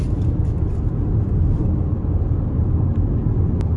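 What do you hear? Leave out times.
Steady low road-and-engine rumble inside a moving car.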